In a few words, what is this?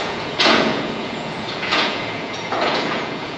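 train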